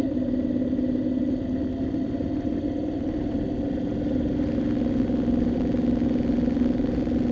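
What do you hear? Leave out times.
Moto Guzzi V7's air-cooled V-twin running steadily under way, its pitch rising and falling gently with the throttle.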